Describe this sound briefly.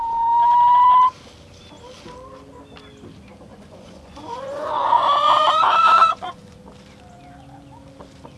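Chickens in the coop: two long rising crows.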